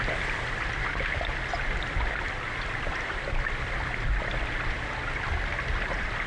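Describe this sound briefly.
Underwater ambience in a swimming pool, heard through an underwater camera.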